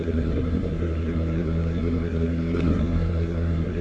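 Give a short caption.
Sport motorcycle's engine running steadily at low speed as the bike rolls along a gravel lane.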